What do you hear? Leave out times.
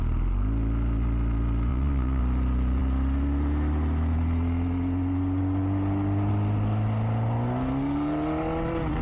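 The 2006 MV Agusta F4 CC's 1078 cc inline-four running under way, heard from the rider's seat.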